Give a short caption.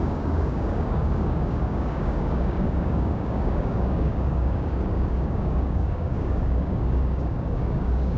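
Steady low rumble of city traffic and elevated railway trains heard beneath the viaduct.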